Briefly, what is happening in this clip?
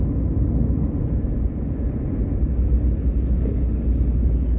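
A car driving at a steady speed, heard from inside the cabin: an even, low rumble of engine and road noise.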